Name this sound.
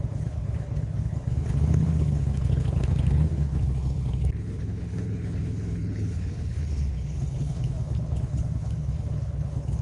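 motorcycle engine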